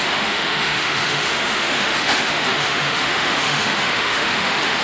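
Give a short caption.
A steady, even hiss of background noise that holds unchanged, with no distinct events in it.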